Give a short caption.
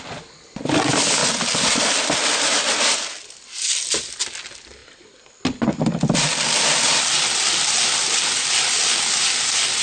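Grains being scraped and pushed across a large woven bamboo tray with a flat paddle. A few short separate scrapes come first.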